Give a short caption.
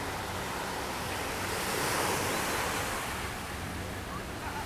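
Small waves breaking and washing up a sandy beach.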